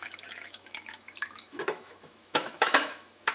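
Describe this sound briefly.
A glass knocked down onto a wooden tray a couple of times.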